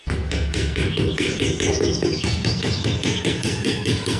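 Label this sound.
hammer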